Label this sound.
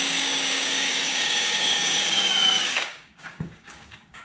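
drill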